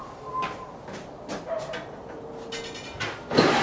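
Short squeaks and light footsteps on a concrete garage floor, then near the end a loud scrape as a plastic storage tote is dragged off a wooden shelf.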